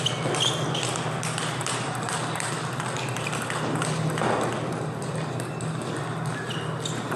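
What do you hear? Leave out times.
Table tennis balls clicking off bats and tables at irregular intervals from several practice tables, over a steady low hum, with faint voices.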